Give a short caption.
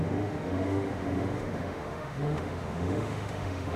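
BMW M4's twin-turbo straight-six idling.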